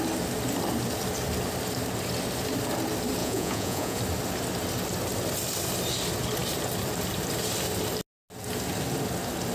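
Onions, tomatoes and green chillies sizzling in hot oil in an aluminium pot, a steady hiss. It drops to silence for a moment about eight seconds in.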